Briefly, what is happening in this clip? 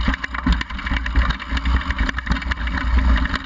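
Continuous rumbling and rattling of a downhill mountain bike riding fast over a rough dirt trail, picked up by a bike-mounted action camera: wind buffeting the microphone, knobby tyre noise on dirt and the bike shaking over bumps.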